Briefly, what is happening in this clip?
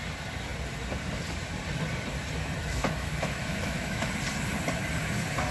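Steam train running by.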